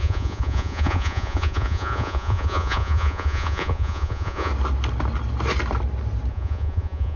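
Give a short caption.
Cardboard product box being opened and handled: scattered scraping and rustling of the paperboard flaps.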